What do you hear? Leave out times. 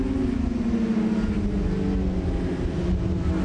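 Racing sportbike engines running at speed on a circuit, with a dense low rumble.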